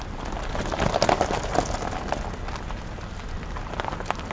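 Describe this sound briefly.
A car driving.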